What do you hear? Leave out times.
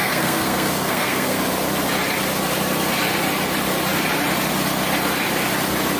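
Small petrol engine of a mini concrete mixer running steadily at a constant speed.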